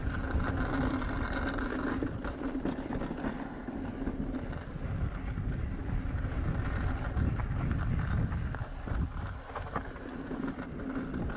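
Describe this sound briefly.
Mountain bike riding down a dirt trail, heard from a helmet or bike-mounted action camera: wind buffeting the microphone and tyres rumbling and rattling over the ground, with a steady buzz that drops out and returns several times.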